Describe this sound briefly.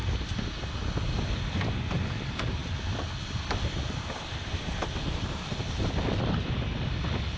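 Wind buffeting a small action-camera microphone: a steady low rumble, with a few faint knocks from hands and rope handling close by.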